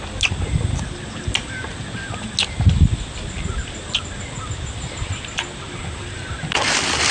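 Thin plastic bag of rambutans rustling as a hand reaches into it. It starts about six and a half seconds in and is the loudest sound. Before that it is near silent, with a few faint sharp clicks.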